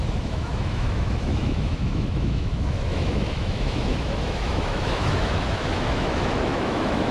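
Strong wind buffeting the microphone over sea surf washing on the rocks; the wash of a wave swells from about halfway in and is loudest near the end.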